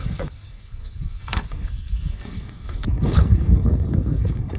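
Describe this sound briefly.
Water lapping against a boat hull with wind on the microphone.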